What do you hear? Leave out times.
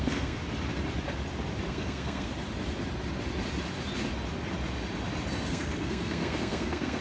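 Canadian Pacific freight cars rolling past at a grade crossing: a steady rumble and clickety-clack of steel wheels over the rail joints, with a few brief sharper high sounds.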